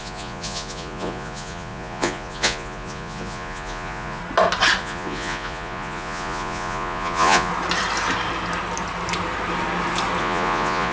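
A ladle scooping and spreading a chunky mince, bean and corn filling, knocking a few times against the skillet and a metal springform pan, the loudest knock about four and a half seconds in, then a soft, steady scraping and rubbing as the filling is spread. A faint low hum runs underneath.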